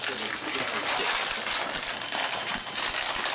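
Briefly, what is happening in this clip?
Packing material crinkling and rustling in close-up as a small wrapped container is handled and unwrapped, with many quick crackles.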